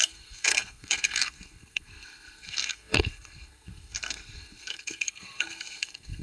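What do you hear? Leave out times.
Climbing gear, gloves and boots scraping and rustling against rock during a downclimb, in short irregular bursts.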